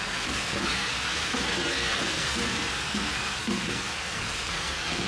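Escalope pieces frying in a pan with onion, olives, corn and diced tomato: a steady sizzle.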